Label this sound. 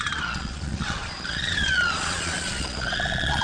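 limpkin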